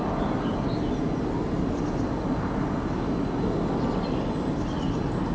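Steady, low outdoor background rumble that neither rises nor falls, with faint high bird chirps now and then.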